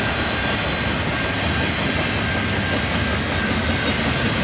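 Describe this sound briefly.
Double-stack container well cars of a freight train rolling past at steady speed.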